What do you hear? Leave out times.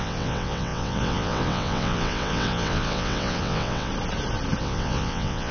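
Helicopter hovering close by, its rotor and turbines running steadily with a constant high whine.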